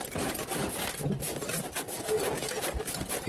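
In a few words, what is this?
scraping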